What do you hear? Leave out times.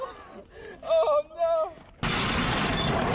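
Tricycle tyres skidding and sliding sideways across loose gravel in two long, loud crunching scrapes as the trike is drifted, with a shout between them.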